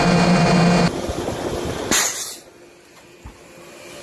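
Steady low hum of a ship's machinery over water rushing along the hull, cut off abruptly about a second in. A short loud hiss follows about two seconds in, then quieter sea noise.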